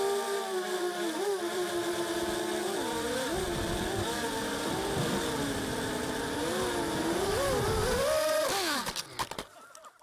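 Brushless motors and propellers of a ZMR250 racing quadcopter whining through its onboard camera, the pitch rising and falling with the throttle. Near the end the pitch swoops up and drops away, followed by a clatter of knocks as the quad crashes into a tree and the motors stop.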